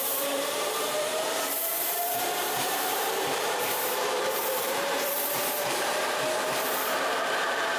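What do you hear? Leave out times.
A Tobu 100 series Spacia electric limited express pulls out.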